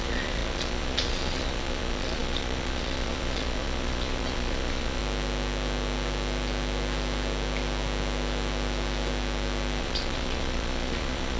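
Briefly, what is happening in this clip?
Steady electrical mains hum, a stack of unchanging tones, with a few faint ticks now and then.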